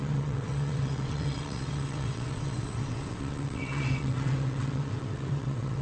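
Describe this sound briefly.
Steady low hum.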